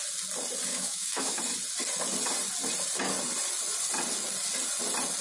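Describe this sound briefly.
A spatula stirring and scraping boiled chickpeas and grated coconut around a non-stick frying pan on a gas burner, with a steady light sizzle and frequent small clicks of the spatula on the pan.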